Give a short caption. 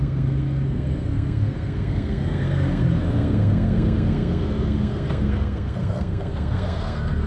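Electric motor and gear drive of an Injora four-wheel-steering RC rock crawler running, the whine rising and falling with the throttle as it crawls over concrete steps, with a few short knocks of tyres and chassis on the concrete.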